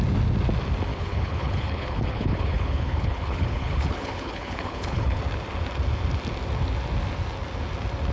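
Wind buffeting the microphone of a moving camera: an uneven low rumble that rises and falls, with road noise from the vehicle and a few light knocks under it.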